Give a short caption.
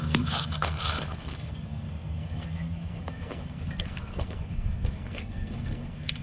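Steady low motor hum, with rustling and scattered light clicks as a spinning reel on a blowgun rig winds in the line after the fish has come off the dart.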